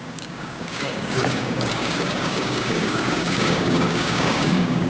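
A flurry of many press camera shutters clicking rapidly over room noise, getting louder about a second in, with a few sharper single clicks.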